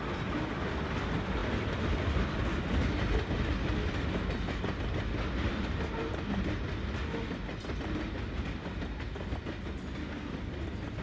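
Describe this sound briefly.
A train passing at close range.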